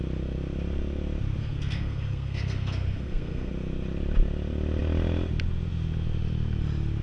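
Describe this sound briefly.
Lexmoto Tempest GT 125's single-cylinder 125 cc four-stroke engine ridden at low, steady revs.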